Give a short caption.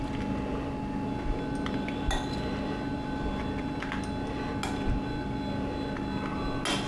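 Spoon scooping chickpea chaat out of a glass bowl into a foil serving bowl: scattered clinks and scrapes against the bowls.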